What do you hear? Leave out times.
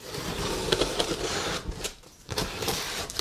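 Unboxing a PC tower case: cardboard box flaps and polystyrene end caps scraping and rubbing as the case is slid out, with the clear plastic bag around it crinkling and a few knocks between bursts of rustling.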